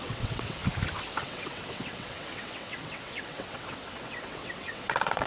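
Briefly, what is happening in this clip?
Scattered knocks and clicks of wooden parts and tools being handled and set down on a wooden workbench.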